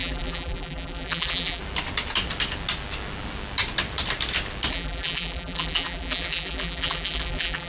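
Computer keyboard typing: quick runs of keystrokes starting about a second in, with a brief pause partway through.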